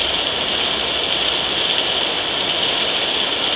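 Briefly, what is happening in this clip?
Heavy rain pelting a car, heard from inside the cabin, over the steady noise of the car driving on a flooded road.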